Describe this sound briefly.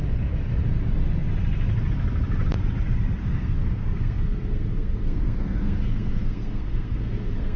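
Steady low rumble of a Suzuki Ignis's engine and tyres, heard from inside the car's cabin while driving.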